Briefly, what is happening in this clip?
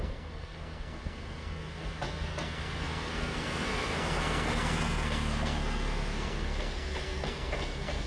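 CrossCountry Voyager diesel multiple unit running along the platform.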